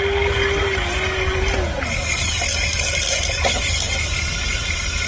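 Electric motors and gears of a Huina 1593 RC excavator running as the arm moves: a steady whine that drops in pitch and stops about two seconds in, followed by a few mechanical clicks and rattles.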